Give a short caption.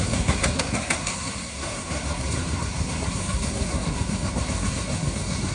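Demolition excavators, a Volvo among them, working a concrete viaduct.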